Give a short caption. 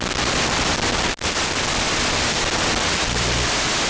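Loud, steady static hiss from the EV800D goggles' analog video receiver, its audio channel carrying no sound from the drone.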